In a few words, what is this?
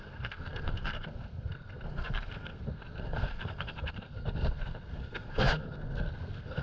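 paddle strokes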